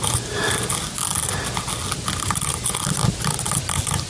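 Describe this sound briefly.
Soldering iron tip scraping back and forth along the dock connector's pins, in irregular runs of short scratches with brief pauses, as low-melt alloy solder and flux are worked into the joints to desolder the connector.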